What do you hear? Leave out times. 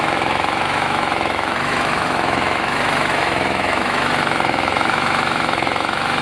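Krisbow petrol generator's engine running steadily, back in running order after its dried-out carburettor was cleaned.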